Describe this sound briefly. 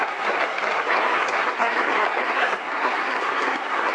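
Long, steady applause from a seated audience clapping their hands.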